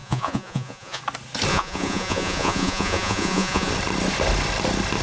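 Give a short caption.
Cats purring while being stroked.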